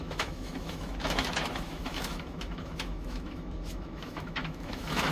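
Handling noises of wrapping paper and a cardboard box: scattered light taps and clicks with a few short paper rustles.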